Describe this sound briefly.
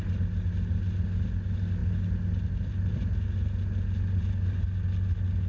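BMW R1200GS flat-twin engine running on the move under the rider, with a deep steady rumble.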